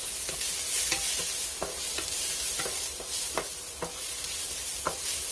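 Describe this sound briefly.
Sliced onion, garlic and yellow bell pepper sizzling in oil in a stone-coated wok, with a wooden spatula stirring and tapping against the pan in frequent short clicks.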